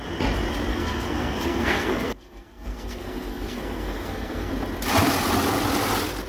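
Steady rumble and hum of a paint-mixing machine running in a mixing vat. From about four and a half seconds in, a rushing splash as thin white liquid pours into the vat around the spinning mixer shaft.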